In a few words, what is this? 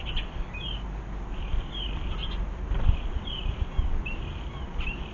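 songbird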